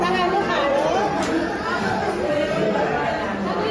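Several people talking at once around a dining table: overlapping conversation and chatter.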